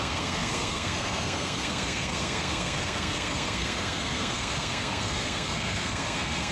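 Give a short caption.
Slovenian Railways series 715 diesel multiple unit pulling away from the platform: a steady diesel engine drone mixed with rolling rail noise, holding an even level throughout.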